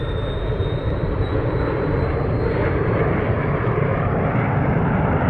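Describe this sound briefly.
Four Wren Super Sport micro gas turbines on a giant RC Vickers VC10 model flying a low pass: a high turbine whine over a dense jet rush, growing louder.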